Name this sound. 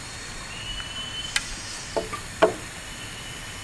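bamboo handling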